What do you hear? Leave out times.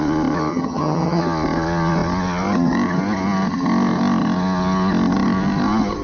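Motorised bicycle's small petrol engine running under throttle while riding over dirt, its note rising and falling with the throttle.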